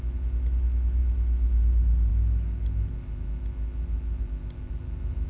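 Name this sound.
computer mouse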